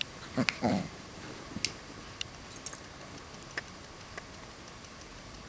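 West Highland White Terriers play-wrestling: a short, low dog vocalization about half a second in, with soft scattered clicks and scuffles of the play.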